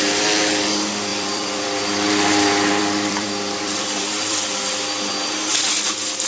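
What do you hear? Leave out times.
Hoover upright vacuum cleaner running on carpet: a steady motor hum under a rushing of suction that swells and fades as it is pushed back and forth.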